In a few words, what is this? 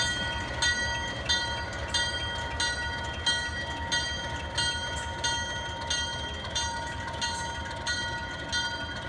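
train bell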